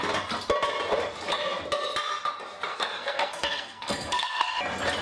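Metal pots and pans clattering and clanking against each other as they are rummaged through, a quick run of irregular knocks with short metallic ringing.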